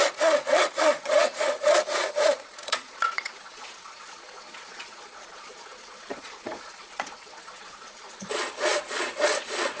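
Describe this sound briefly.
Hand saw cutting through wood in quick, even back-and-forth strokes.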